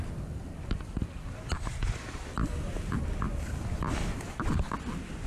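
Footsteps crunching through frost-covered grass and brush, with twigs snapping: uneven knocks and crunches, about two a second.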